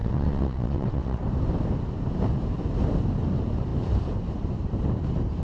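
Wind buffeting a GoPro Hero3's microphone as the bicycle it rides on rolls at speed: steady, loud wind noise.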